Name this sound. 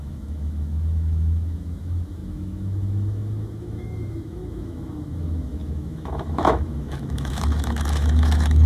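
plastic packaging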